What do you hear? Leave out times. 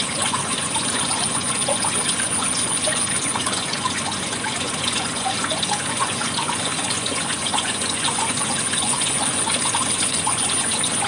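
Steady trickle of aquarium water running into the tank, with many small crackles and pops throughout.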